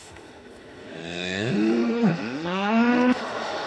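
Cattle mooing twice: a long call that rises and then holds, starting about a second in, followed by a second call that cuts off suddenly a little after three seconds.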